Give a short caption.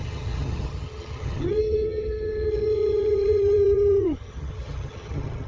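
Wind rushing over the chest-mounted camera's microphone as a mountain bike descends a paved road at speed.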